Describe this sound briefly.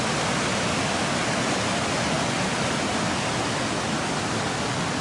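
Waterfall running full in the rainy season, pouring over rock into a plunge pool: a steady, loud rush of water.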